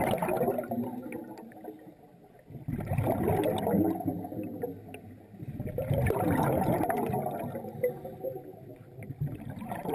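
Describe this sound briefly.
Scuba breathing heard underwater through a regulator.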